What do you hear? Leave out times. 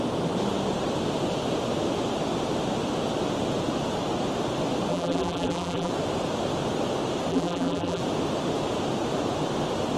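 Water pouring over a spillway, a steady, unbroken rush.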